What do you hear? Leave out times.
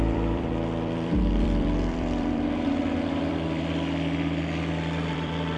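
Small single-engine floatplane's piston engine and propeller running at full takeoff power as it skims across the water and climbs away.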